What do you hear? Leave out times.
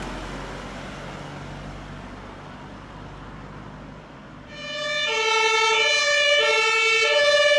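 Vehicle engine and tyre noise rises and fades.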